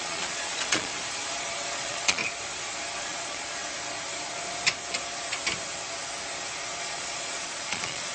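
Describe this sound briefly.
Sawmill machinery running steadily without cutting, a constant whirring hum, with scattered knocks and clunks as a coconut-palm log is levered into place on the carriage.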